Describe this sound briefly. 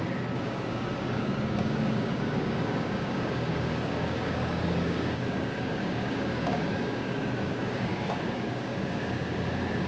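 BMW K 1600 GT motorcycle running on a roller test stand at about 54 km/h during its test run. A steady mechanical hum with a faint high whine, unchanging throughout.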